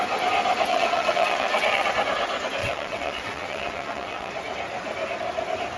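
Wheels of O-gauge model flat cars rolling past on three-rail track: a steady mechanical rolling rumble, a little louder about a half to one and a half seconds in.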